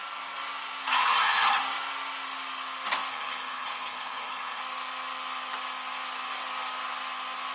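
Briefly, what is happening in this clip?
Flatbed tow truck running, a steady drone that shifts pitch a few times.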